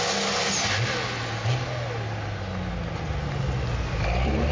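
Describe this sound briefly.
Limited Pro Stock pulling tractor's turbocharged diesel engine at full throttle under load during a pull, its pitch wavering.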